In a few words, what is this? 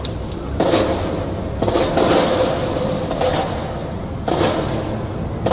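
thud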